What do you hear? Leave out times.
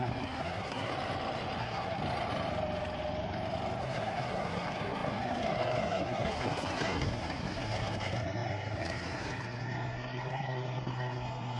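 John Deere tractor's diesel engine running steadily under load while pulling a tine cultivator through dry soil, with a wavering whine above the engine note.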